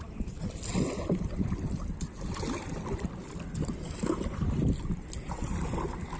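Lake water lapping and splashing irregularly against the hull of a small paddled boat as it moves, with wind rumbling on the microphone.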